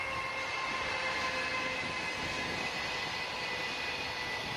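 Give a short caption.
JR Freight EF210 electric locomotive passing with a container freight train.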